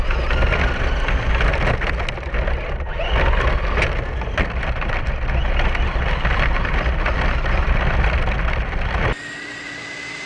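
Traxxas RC truck driving fast over a dirt track, heard from a camera mounted on the truck itself: heavy rumble and wind buffeting with constant rattling and clattering of the chassis over bumps and debris. About nine and a half seconds in it cuts abruptly to a much quieter steady background with a thin high whine.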